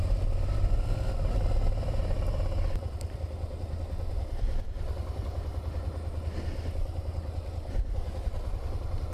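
Suzuki Gladius 650's V-twin engine running at low revs while the bike rides slowly through a cone course, heard through a microphone inside the rider's helmet. The engine sound drops in level about two and a half seconds in.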